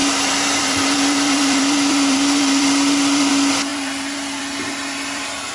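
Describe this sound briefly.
Hand-held hair dryer running steadily, a whirring blow with a steady motor hum, aimed at ice on a frozen-over freezer defrost drain to melt it open.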